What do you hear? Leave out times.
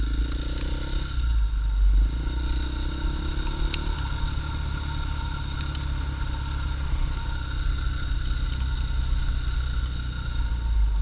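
KTM EXC 450 enduro motorcycle's single-cylinder four-stroke engine running under way, over a heavy low rumble of wind on the microphone.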